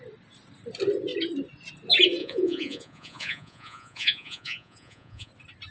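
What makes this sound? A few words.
dove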